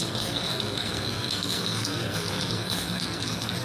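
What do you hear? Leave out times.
The robot's small DC gear motors whirring with a thin high whine that swells and dips unevenly as the motors switch on and off to steer toward the light.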